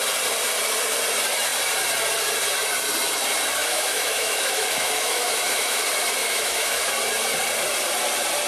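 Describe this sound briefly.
Handheld hair dryer blowing steadily, pushing wet acrylic paint outward in a Dutch pour.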